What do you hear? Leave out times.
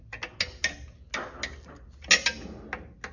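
Irregular sharp metallic clicks and ticks, some in quick clusters, as an Allen key turns a bolt on a cable-operated mechanical disc brake caliper during fitting and adjustment.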